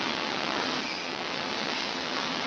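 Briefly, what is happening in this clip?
Steady din of factory woodworking machinery working wooden shovel handles: a loud, continuous mechanical noise with a low, even hum underneath.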